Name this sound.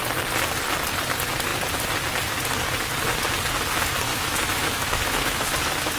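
rain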